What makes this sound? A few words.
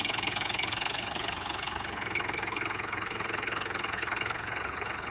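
tractor engine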